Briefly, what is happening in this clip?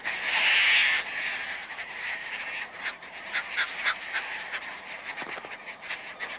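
A Caspian tern colony calling.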